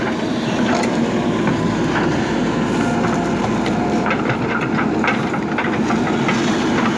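JCB 3DX backhoe loader's diesel engine running steadily under load as its backhoe bucket digs, with irregular cracks and knocks of soil and roots breaking and the bucket scraping.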